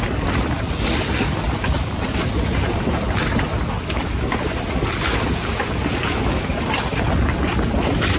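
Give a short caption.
Wind buffeting the microphone over the steady rush of water along a sailboat's hull, with scattered short splashes.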